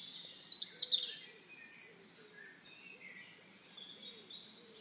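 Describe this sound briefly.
Songbirds singing and chirping in the surrounding trees: repeated bursts of quick, high, sliding notes and trills, one after another, with short pauses between phrases.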